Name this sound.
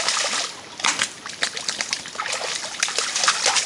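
dog splashing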